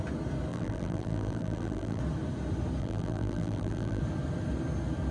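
ATR 72 turboprop engine and propeller running steadily, heard from inside the cabin as an even drone.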